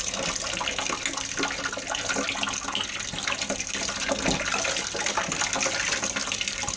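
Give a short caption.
Water running steadily into a large tub already full of water, a continuous splashing.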